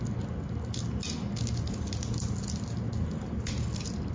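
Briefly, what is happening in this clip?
Two-tone metal watch bracelet being handled: its links clink and rattle in scattered light clicks.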